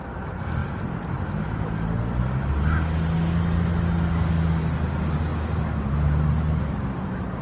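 A low engine drone, as from distant traffic, swells over a few seconds, holds, and fades again, with one faint short call about three seconds in.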